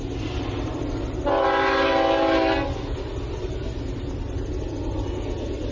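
Distant freight locomotive horn: one blast of about a second and a half, several steady tones sounding together, over a steady low rumble.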